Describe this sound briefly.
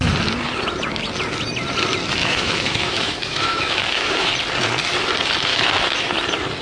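Rural outdoor ambience: a steady hiss with scattered small bird chirps.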